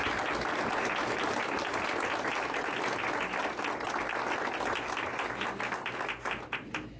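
Applause from a small group of people, dense at first and thinning to a few last separate claps about six and a half seconds in.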